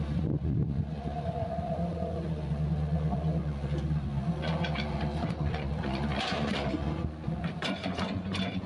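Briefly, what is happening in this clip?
Diesel engines of a Hitachi hydraulic excavator and a dump truck running steadily while the truck is loaded, with repeated knocks and clatters of soil and rocks dropping into the truck's steel bed.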